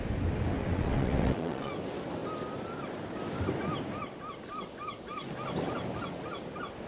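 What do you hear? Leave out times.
Birds calling outdoors: a run of about a dozen quick repeated notes early on, and clusters of high chirps several times, over a steady rush of wind-like outdoor noise.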